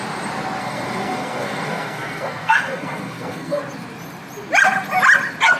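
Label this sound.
dog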